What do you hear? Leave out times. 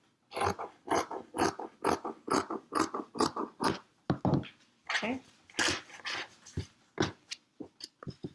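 Scissors cutting through cotton fabric.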